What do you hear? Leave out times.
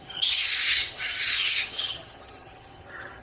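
Crickets chirring steadily in a high, unbroken tone.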